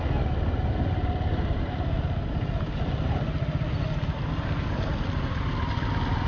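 Motorcycle engine running steadily while riding along a rough dirt road, under a constant rush of wind and road noise.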